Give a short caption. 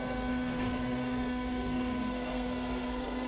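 Steady electrical hum with a string of evenly spaced overtones over a light hiss.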